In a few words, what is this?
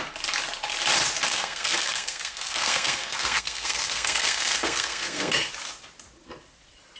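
plastic bag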